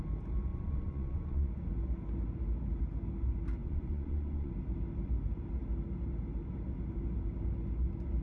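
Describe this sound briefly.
Cabin noise of a Boeing 737-700 rolling on the runway after landing: a loud, steady low rumble of wheels and CFM56 engines.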